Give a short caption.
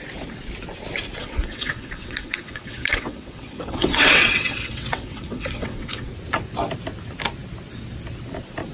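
Handling of a spinning reel and fishing rod.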